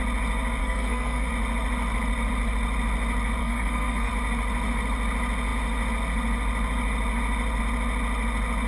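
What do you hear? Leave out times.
Small-displacement sport motorcycle engines idling steadily, heard close through a bike-mounted camera, with a constant low rumble and no revving.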